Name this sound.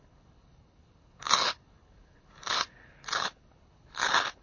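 lighter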